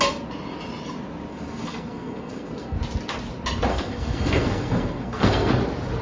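Metal spoon clinking and scraping on a stainless steel bowl. About two and a half seconds in come thuds and shuffling as a person gets up off the floor and walks away.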